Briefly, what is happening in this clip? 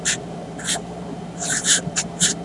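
Felt-tip marker writing on paper.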